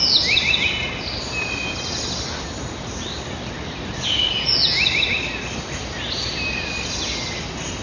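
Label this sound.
bird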